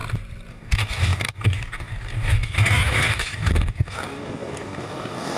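Avalanche snow rushing over and burying the camera: a heavy low rumble with several sharp knocks between about one and four seconds in as the camera is tumbled, easing to a quieter rush afterwards.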